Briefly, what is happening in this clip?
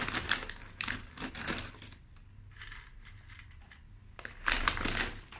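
Crinkling plastic snack bag of pretzel sticks being handled, in two bursts.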